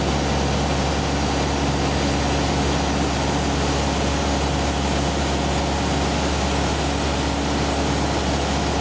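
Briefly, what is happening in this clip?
Cessna 172's piston engine and propeller droning steadily, heard from inside the cockpit in flight.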